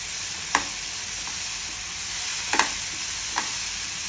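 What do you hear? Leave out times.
Chopped onion, tomato and ketchup sizzling with a steady hiss in a nonstick frying pan over a full gas flame.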